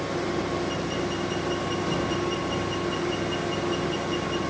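Diode laser hair-removal machine firing: a fast, even run of short high beeps, about seven a second, starting about a second in, one for each laser pulse, over the steady hum of the machine's cooling system.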